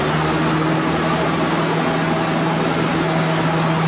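Light aircraft's engine and propeller running steadily, heard from inside the cockpit: a constant hum over a loud even rush of noise.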